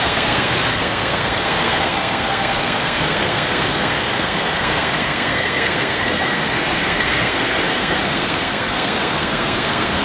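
Waterfall rushing steadily, a loud, even wash of water noise.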